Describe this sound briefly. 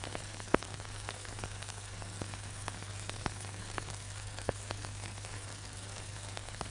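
Surface noise of an early 1930s sound-film track: a steady hiss and low hum, broken by scattered clicks and pops.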